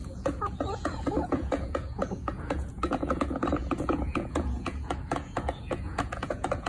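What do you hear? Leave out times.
A backyard flock of chickens clucking on and off as they feed, with many small clicks throughout.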